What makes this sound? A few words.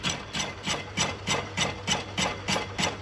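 lathe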